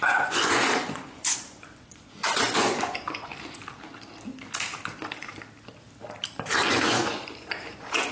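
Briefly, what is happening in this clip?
Wet slurping, smacking and chewing as a mouthful of braised tiger-skin pork knuckle with rice is bitten off and eaten.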